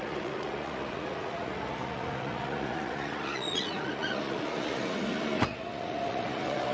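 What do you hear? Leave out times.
Running noise of a Scania K410IB double-decker coach heard inside its cabin on the move, a steady drone with an engine note that slowly rises and falls.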